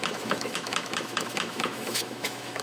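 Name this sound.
ratchet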